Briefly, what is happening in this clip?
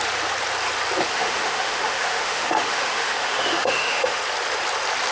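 Shallow stream running over stones.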